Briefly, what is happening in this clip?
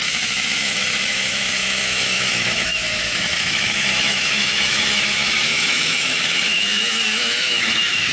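Onboard sound of a Birel kart's Aixro 50 rotary engine at racing speed, its pitch rising and falling over and over as the driver accelerates out of corners and lifts for the next.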